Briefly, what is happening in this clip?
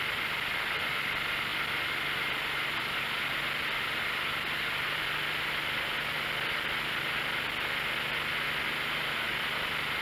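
Tecumseh 12 hp riding-mower engine running steadily on a newly fitted replacement carburetor, while its idle stop screw is being set.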